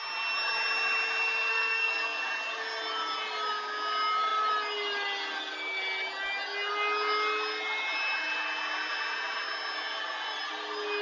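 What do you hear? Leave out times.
Router mounted under a router table, running with a steady whine. Its pitch dips each time the bit bites into a plywood piece fed along the fence.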